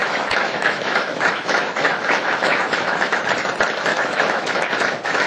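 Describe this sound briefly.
Audience and council members applauding steadily, many hands clapping together as a standing ovation.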